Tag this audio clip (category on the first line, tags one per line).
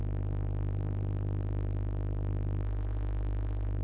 Sound effects > Objects / House appliances
electric
electrical
electromagnetic
field
field-recording
induction
magnetic
stove